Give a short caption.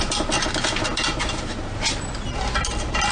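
A small screwdriver scraping and picking debris out of the clip grooves (bevels) of a driveshaft yoke: a run of light, irregular metal scratches and clicks.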